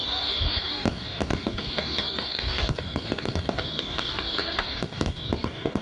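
Aerial fireworks shells bursting in quick, uneven succession: a rapid run of sharp bangs that grows thicker about a second in, over a steady high whine.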